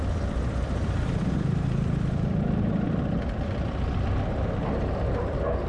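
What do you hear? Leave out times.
Car engine and road noise while driving, with no speech.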